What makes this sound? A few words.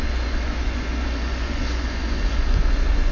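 rumble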